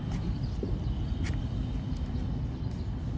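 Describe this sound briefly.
A few sharp clicks and crunches as a farrier's flat steel blade cuts down through a donkey's overgrown hoof wall against a rubber tyre, over a steady low background rumble.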